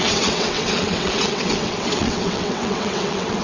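Many honeybees flying around torn-down hives, a steady buzzing hum.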